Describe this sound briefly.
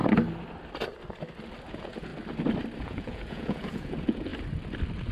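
Mountain bike riding down a dry dirt and pine-needle singletrack: steady tyre noise over loose ground, with many short knocks and rattles from the bike going over rocks and roots.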